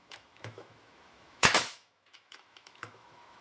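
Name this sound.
nail gun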